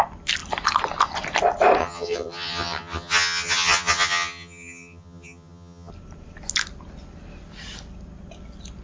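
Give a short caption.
Close-miked mouth sounds of eating.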